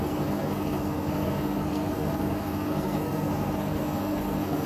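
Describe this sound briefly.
Bosch Serie 6 WAT28490NL 8 kg front-loading washing machine on its spin cycle, the drum spinning fast with a steady motor whine and hum. The sound swells slightly.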